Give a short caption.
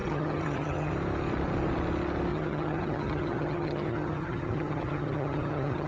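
Steady low rumble of a vehicle in motion, with a constant droning hum underneath.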